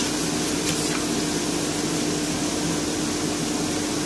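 Bandsaw running free with no wood in the blade: a steady hum with a constant tone.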